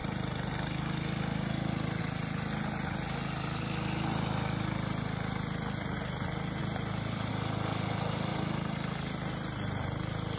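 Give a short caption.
Cub Cadet WST 100 wheeled string trimmer's 140cc single-cylinder four-stroke engine running steadily.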